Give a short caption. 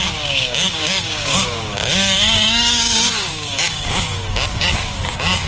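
Two-stroke big-bore engines of 1/5-scale RC trucks revving hard, the throttle blipped up and dropped back again and again.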